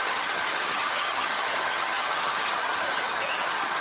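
Steady outdoor background noise: an even, soft hiss with no single event standing out.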